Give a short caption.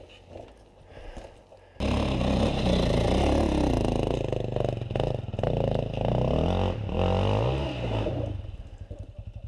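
Dirt bike engine revving up and down again and again as it is ridden along a rough forest trail, heard close up from the rider's helmet camera.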